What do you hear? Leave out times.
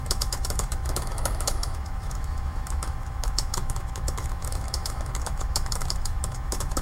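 Typing on a computer keyboard: a steady, irregular run of quick key clicks as a message is written out, over a faint low hum.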